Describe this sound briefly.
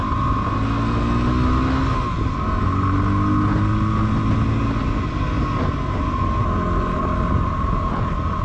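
Yamaha WR250R's 250 cc single-cylinder four-stroke engine running steadily under way on a dirt track.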